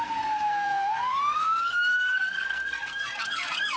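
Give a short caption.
Police vehicle sirens on an emergency run.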